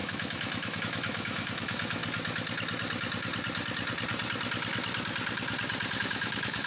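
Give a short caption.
Quick G1000 two-wheel hand tractor's diesel engine running steadily with a rapid chug while plowing a flooded rice paddy.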